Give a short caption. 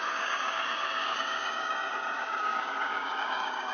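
Model train running along the track, heard from a camera riding on it: a steady motor whine over wheel-on-rail noise.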